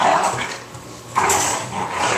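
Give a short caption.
Two Border Collie–Staffordshire terrier cross puppies play-growling in short, uneven bursts as they tug at a toy together. This is the growling of play tug-of-war, not aggression.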